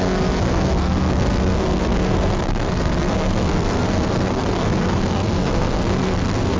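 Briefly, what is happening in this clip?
Engine of a weight-shift microlight trike running steadily in flight, under a loud rush of wind on the microphone.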